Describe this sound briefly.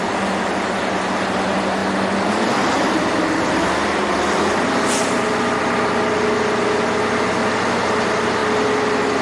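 Boat engine running steadily.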